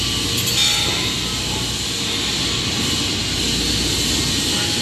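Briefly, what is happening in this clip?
Steady industrial shop noise: a constant low hum with an even hiss over it and a few faint ticks.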